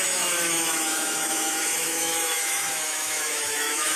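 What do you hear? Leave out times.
Electric angle grinder running at high speed against the edge of a plywood panel, a high whine whose pitch wavers up and down as the disc is worked along the wood.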